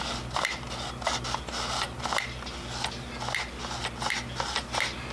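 Damaged Canon zoom lens clicking as it is turned by hand: a string of sharp, irregular clicks, about two to three a second. The clicking is the fault left by the lens being knocked onto concrete, which also stopped it from autofocusing.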